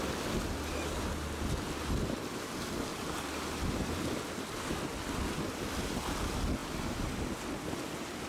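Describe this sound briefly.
Rushing, churning water from the wake of a U.S. Coast Guard 45-foot Response Boat–Medium running past at speed, with wind buffeting the microphone in uneven low rumbles.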